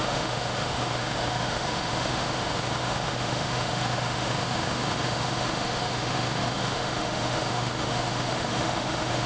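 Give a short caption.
Small gasoline engine on a two-post bandsaw mill running steadily while the band blade saws lengthwise through a log.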